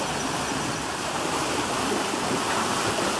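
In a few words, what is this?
rushing water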